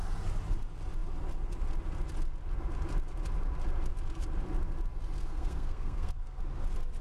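Road and wind noise inside a moving car at highway speed: a steady low rumble. It drops out briefly just after the start.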